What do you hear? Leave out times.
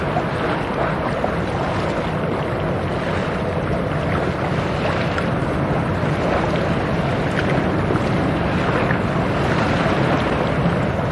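Passing cargo ship's engine droning steadily under the wash of water, with wind noise on the microphone.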